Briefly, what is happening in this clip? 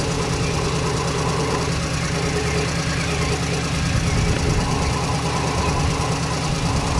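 Radio-controlled dump truck running with a steady engine-like hum as it drives loaded over dirt.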